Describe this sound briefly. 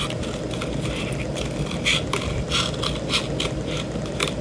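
Scissors snipping through cardstock.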